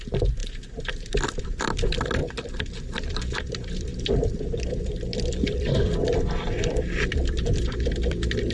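Scissors snipping the spines off a lionfish underwater, heard as a run of sharp, irregular clicks and crunches over the low rumble of the sea.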